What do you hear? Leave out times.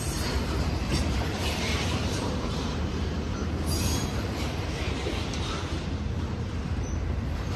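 Double-stack intermodal freight train's well cars rolling past: a steady, loud rumble of steel wheels on rail with occasional sharp knocks.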